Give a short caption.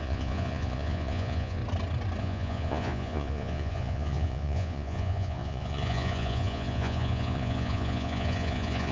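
Farmall F-20 tractor's four-cylinder engine running steadily at low speed as the tractor is driven slowly up onto a flatbed trailer.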